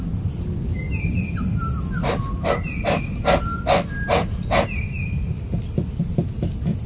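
Morning bush ambience: a steady high insect hum and short chirping calls, with a quick run of about seven sharp knocks or taps in the middle, followed by softer clicks.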